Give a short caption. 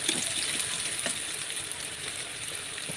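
Sliced garlic, shallots, ginger and chilies sizzling in oil in an aluminium wok while a metal spatula stirs them.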